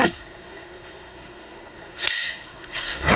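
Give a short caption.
Four short, sharp hand-on-hand slaps from quick hand movements.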